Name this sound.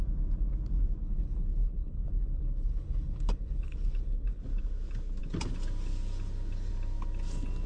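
car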